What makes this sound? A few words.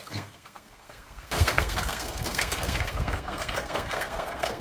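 motor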